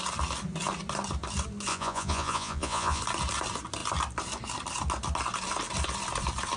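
Tint brush stirring and scraping bleach powder and peroxide developer together in a plastic mixing bowl, in quick, irregular strokes with soft knocks against the bowl.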